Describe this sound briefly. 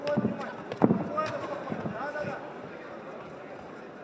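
Kickboxing strikes landing in the ring.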